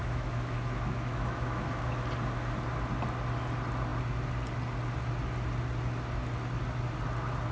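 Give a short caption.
A steady low hum, like a running motor or fan.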